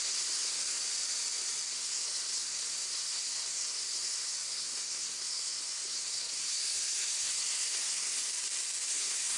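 Marinated beef short ribs (galbi) sizzling on a hot grill pan, a steady high hiss. The sizzle gets louder about six and a half seconds in as more slices are laid on the grill.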